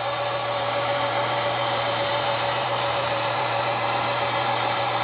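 HO scale SD40 model diesel locomotive running slowly along the track, giving a steady, unchanging mechanical hum and whine.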